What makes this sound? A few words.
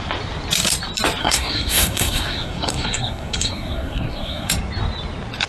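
tent pole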